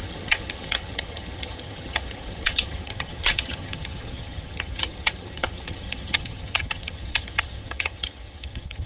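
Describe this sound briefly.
Split firewood burning in the open firebox of a wood furnace, crackling with many irregular sharp snaps and pops over a low rumble.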